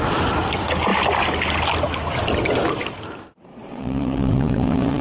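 A hooked bass splashing at the surface beside a small boat as it is drawn in on a fly line, with a few sharp knocks. After a brief break, a steady low hum from the boat's motor over lapping water.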